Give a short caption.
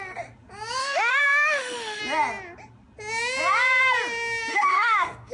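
An infant crying in four long wailing cries with short breaths between, each rising and falling in pitch.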